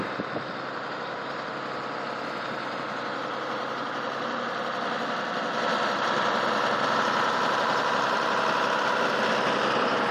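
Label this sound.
excavator engine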